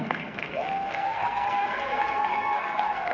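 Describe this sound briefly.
A sparse audience applauding and fading away steadily.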